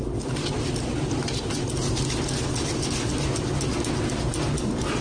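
Hands shaping a ball of kneaded dough: faint, irregular soft taps and clicks over a low steady hum.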